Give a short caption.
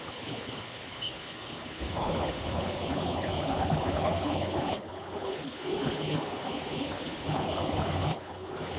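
Haas EC-400 horizontal machining center running: a steady hiss with a faint hum.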